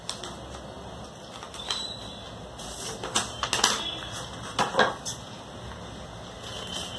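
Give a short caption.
Scissors cutting through folded paper: a run of irregular crisp snips and paper rustles.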